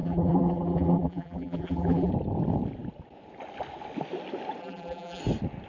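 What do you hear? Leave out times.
Wind buffeting the microphone.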